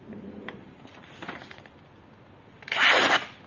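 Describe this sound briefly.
Freshly sharpened stainless-steel kitchen knife slicing through a sheet of paper.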